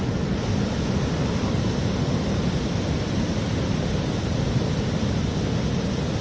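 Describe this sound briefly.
Steady outdoor background noise: an even hiss with a low rumble underneath, holding level with no distinct events.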